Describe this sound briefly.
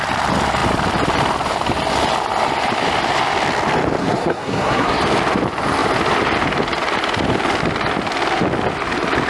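Eurocopter AS350B3 helicopter taking off and flying low: the chop of its three-blade main rotor over its single turboshaft engine, steady throughout.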